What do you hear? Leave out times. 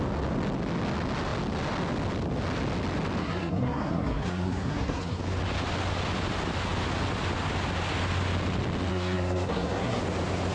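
Wind rushing over the microphone at a jump plane's open door.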